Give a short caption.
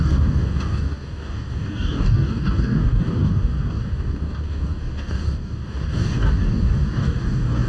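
Wind buffeting the microphone in gusts, a low rumble that swells and fades, over the steady wash of small waves on a sandy beach.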